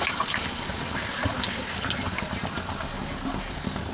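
Hot oil sizzling steadily in a frying pan as a piece of dough fries, with a few light clicks of a metal slotted spoon against the pan in the first second or so.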